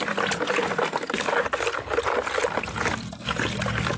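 Spoon stirring milky liquid in a basin: a quick, irregular run of clinks and scrapes with the liquid sloshing.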